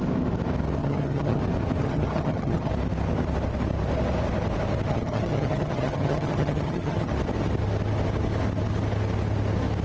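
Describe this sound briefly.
Fast passenger ferry under way at speed: its engines give a steady low drone, with water rushing in the foaming wake and wind buffeting the microphone.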